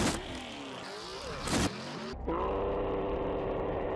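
Mud-bog pickup truck's engine revving hard, with two loud bangs about a second and a half apart. In the second half the engine holds a steady high drone.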